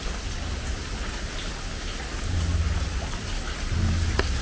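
Steady rain falling, with single large drops ticking now and then. About two and a half seconds in, a deep low rumble sets in and grows louder.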